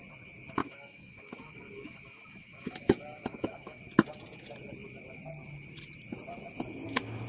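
A kitchen knife knocking sharply against a wooden cutting board a handful of times, loudest twice in the middle, as garlic cloves are cut and peeled. A steady thin high-pitched whine lies underneath.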